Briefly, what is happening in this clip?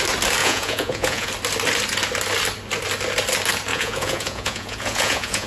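Plastic lolly packets crinkling and rustling as they are handled and torn open, with sweets tipped out of them into glass jars.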